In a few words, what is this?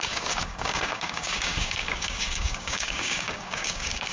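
paper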